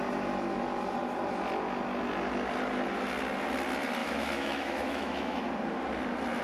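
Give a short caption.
Japanese autorace racing motorcycles (600 cc twin-cylinder engines) running at speed around the oval, more than one engine at once, a steady loud drone whose pitch rises and falls a little as they go through the bends.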